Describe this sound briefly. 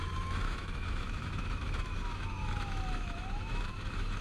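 Fire engine siren sounding while the truck drives.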